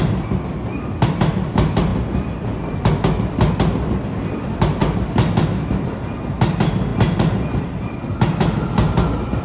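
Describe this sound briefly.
Seibu 30000 series electric commuter train rolling in to stop at the station, its wheels clicking over rail joints in repeated pairs above a low rumble.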